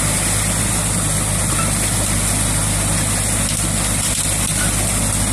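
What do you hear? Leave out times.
New Holland Kobelco E50.2C crawler excavator's diesel engine running steadily, over the rush of stream water pouring through a breached beaver dam. A few sharp knocks or cracks are heard now and then.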